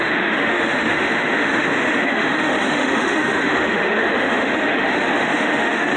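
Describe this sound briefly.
Freight train of loaded tank cars rolling past: a steady, loud noise of steel wheels running on the rails.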